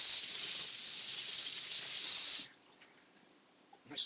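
Kitchen faucet running loudly into a stainless steel sink, then shut off abruptly a little over halfway through.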